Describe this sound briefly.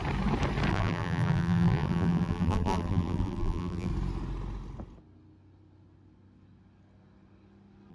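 Heavy truck on the road, engine and road noise running loud.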